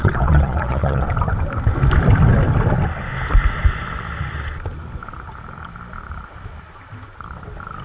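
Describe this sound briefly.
Scuba diver breathing through a regulator underwater.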